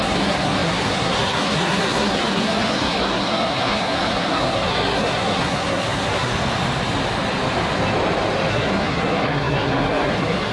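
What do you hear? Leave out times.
Boeing 777-300ER's GE90 turbofan engines on final approach: a steady, even rush of jet noise as the airliner flies in low toward touchdown.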